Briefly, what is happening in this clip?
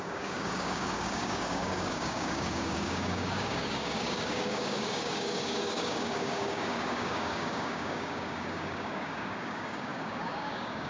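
PAZ 32054 bus pulling away and passing close by.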